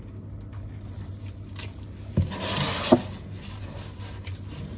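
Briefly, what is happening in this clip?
Handling on a repair bench: a few light knocks and clicks as the tablet and its plastic clamps are moved and set down, with two brief bouts of rustling or scraping, over a steady low hum.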